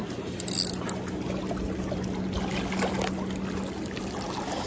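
Seawater lapping and trickling among the concrete tetrapod blocks at the water's edge, with a brief loud scratchy burst just under a second in.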